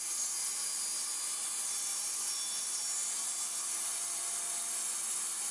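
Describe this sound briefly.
Router spindle on a CNC twist-turning lathe cutting a hollow spiral into a wooden turning: a steady, high-pitched whine with the hiss of the cutter in the wood.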